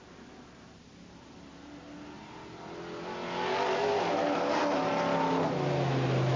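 Engines of several off-road race trucks running on a dirt track, faint at first and growing louder from about two and a half seconds in as they come nearer, their pitch rising and falling with the throttle.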